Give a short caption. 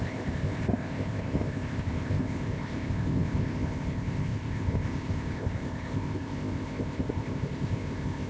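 Motorboat engine running under way, over a steady rush of water and wind.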